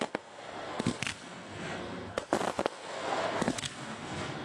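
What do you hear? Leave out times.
Fireworks shells firing from ground racks of mortar tubes in a hand-lit display: a dense, continuous run of sharp bangs over a steady rushing noise.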